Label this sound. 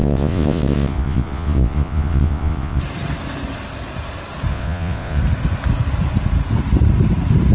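wind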